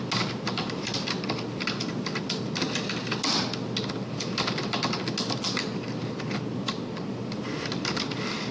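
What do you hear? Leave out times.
Computer keyboard typing: irregular runs of key clicks.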